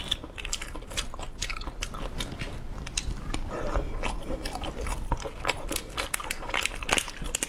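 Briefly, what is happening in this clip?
Close-up eating of raw shrimp: biting into and crunching the shells and heads, with wet chewing and crackling throughout.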